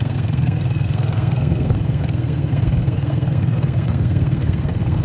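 Engines of several small commuter motorcycles running together at low road speed, a steady low drone with no let-up, with faint voices in the background.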